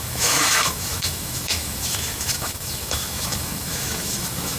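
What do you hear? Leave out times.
A climber's hands and rock shoes on sandstone: four sharp taps and clicks as holds are grabbed and a heel hook is set.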